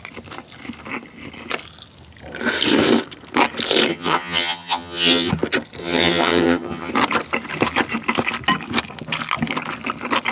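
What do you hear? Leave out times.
Close-miked eating sounds of kimchi stew with pork belly and rice: a spoon scraping and scooping in a ceramic bowl of stew, and wet chewing with many small clicks and smacks.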